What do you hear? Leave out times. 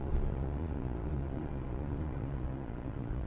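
Cabin noise inside a moving 2013 Infiniti JX35 SUV: a steady low rumble of engine and tyres on the road while driving.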